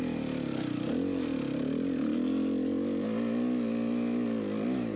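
Enduro dirt bike's engine revving hard under load while it tries to climb a slope. The pitch rises and falls, holds high for a couple of seconds, then drops sharply near the end.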